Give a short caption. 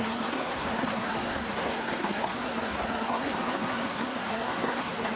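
Shallow rocky creek flowing steadily: an even, unbroken rush of running water.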